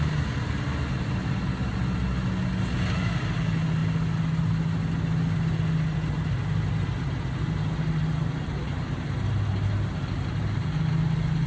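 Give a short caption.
Engine of a vintage open two-seater car idling steadily.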